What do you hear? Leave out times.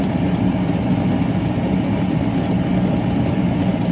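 Water at a rolling boil in a small stainless steel saucepan of eggs on an electric burner: a steady, low bubbling rumble.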